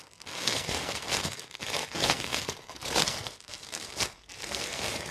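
Crinkly packaging rustling and crackling as it is handled, with a cap being taken out of its bag.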